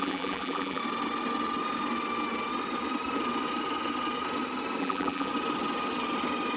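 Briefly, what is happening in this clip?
A Breville electric burr grinder starts and grinds a two-shot espresso dose.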